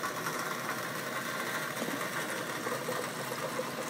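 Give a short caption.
Water boiling in the glass jug of a Bodum Santos siphon coffee brewer: a faint, steady bubbling. Vapor pressure is driving the water up the siphon tube and agitating the coffee grounds in the upper funnel.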